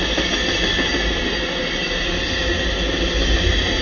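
Amtrak passenger cars rolling past on the rails: a steady rumble of steel wheels on track, with a faint steady high-pitched whine over it.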